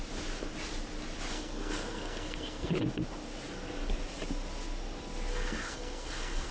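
Room tone with a faint steady hum, broken about two and a half seconds in by a short cluster of loud knocks.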